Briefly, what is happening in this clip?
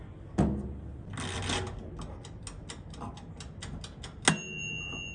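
Handling clatter of kitchen storage and a small toaster oven: a run of plastic and metal clicks and rattles as a drawer is slid and the oven's glass door and tray are worked.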